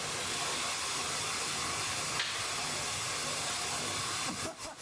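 Steady loud rushing hiss of air blowing up through the glass breakout table, the air cushion that lets a large glass sheet slide freely across it. Near the end the hiss drops away briefly several times.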